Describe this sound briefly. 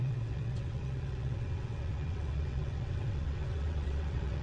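Semi truck's diesel engine droning steadily, heard from inside the cab while driving.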